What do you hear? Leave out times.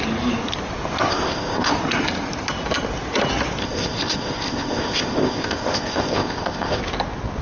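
Irregular light metallic clicks and clinks of a ratchet wrench with a hex socket being fitted and turned on a motorcycle front brake caliper's mounting bolt.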